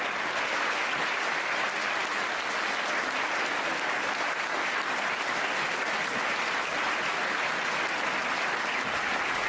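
Large audience applauding with dense, steady clapping.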